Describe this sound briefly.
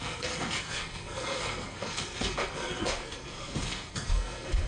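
Two people breathing hard through a continuous set of bodyweight squats on a wooden floor, with scattered light knocks.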